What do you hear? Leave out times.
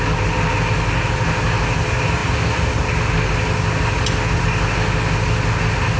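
Steady hum of a running machine with a constant mid-pitched tone.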